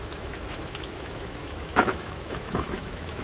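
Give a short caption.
Steady rushing of a waterfall.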